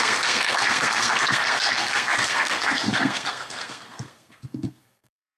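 Audience applauding at the end of a talk, a dense patter of claps that fades away over about four seconds. The sound then cuts off suddenly.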